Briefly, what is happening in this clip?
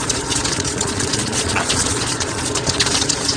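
A group of opossums eating noisily from a bowl: a dense run of small wet smacks and clicks from many mouths, over a steady low hum.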